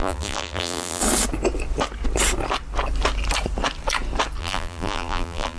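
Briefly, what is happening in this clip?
Close-miked chewing and crunching of enoki mushrooms in spicy chilli sauce, a continuous stream of wet mouth clicks and crackles, with a few longer slurps as bundles of the strands are sucked in.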